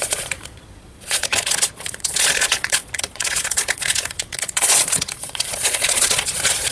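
A plastic Clif Bar wrapper being crinkled and pulled open by hand, in a dense run of crackles. The crackling pauses briefly about half a second in, then goes on to the end.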